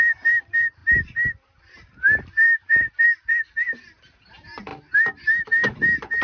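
A person whistling short, high notes at one pitch, repeated about four half a second in three quick runs, each note sliding up into the tone. A few low knocks sound underneath.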